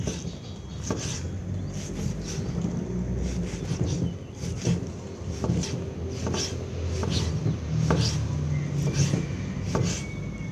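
Knife slicing grilled pork neck thinly on a wooden chopping block: a string of short cutting strokes, each ending in a tap on the board, about one or two a second.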